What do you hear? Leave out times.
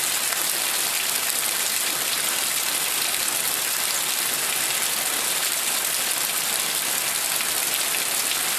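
Steady rain falling, with a stream of runoff from the roof pouring onto the lawn and splashing into a puddle.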